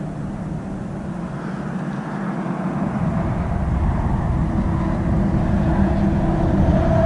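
Engine drone of a passing motor vehicle or machine, a low rumble with a steady hum in it that grows gradually louder from about two and a half seconds in.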